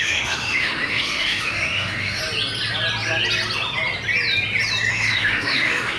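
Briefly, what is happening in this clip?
White-rumped shamas (murai batu) singing nonstop, several birds' songs overlapping in a dense run of fast whistles, trills and chattering notes. A low steady hum comes and goes underneath.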